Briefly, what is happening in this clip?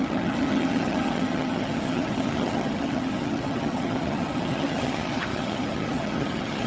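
Boeing 777-300ER's GE90 turbofan engines running at taxi power.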